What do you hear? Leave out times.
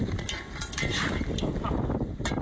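A metal spatula scraping and stirring seafood in a large iron wok, with clattering of shells against the metal and some sizzling. Wind rumbles on the microphone underneath.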